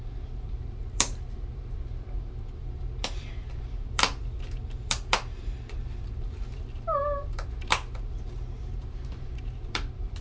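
Scattered sharp clicks and scratches of fingers picking at a small cardboard Shopkins Real Littles mini-pack box that is hard to get open, over a steady low hum. About two-thirds of the way through comes one short squeak that falls in pitch.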